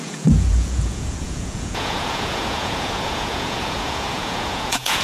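A Weihrauch HW100KT .22 PCP air rifle fires once about four and a half seconds in: a sharp double crack, the muzzle report and then the pellet striking a split second later, over a steady hiss. About half a second in there is a separate loud thump with a short low rumble.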